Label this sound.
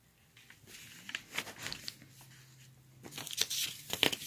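paper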